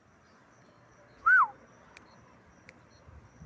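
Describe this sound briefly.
A bird calling.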